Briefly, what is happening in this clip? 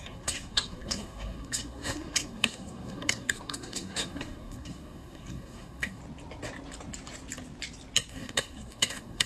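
Close-miked eating: a person chewing and biting food, with many short clicks throughout and occasional clinks of utensils against a dish.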